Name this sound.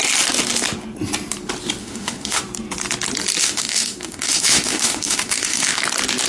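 foil wrapper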